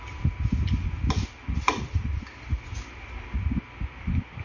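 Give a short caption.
Close-up eating sounds: irregular chewing and mouth noises.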